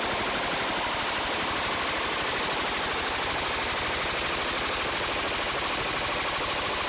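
Automatic weapon fire, likely a machine gun, in one long unbroken burst of rapid shots. It is close and loud throughout.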